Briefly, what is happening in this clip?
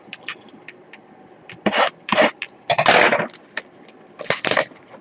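Plastic shrink wrap crinkling and tearing in irregular bursts as a sealed box of trading-card packs is unwrapped, with scattered sharp clicks and taps from the card boxes being handled.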